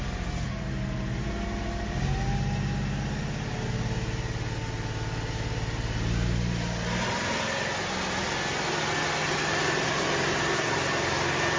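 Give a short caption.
LS XU6150 tractor's diesel engine running while the tractor is driven and manoeuvred, engine speed rising and falling.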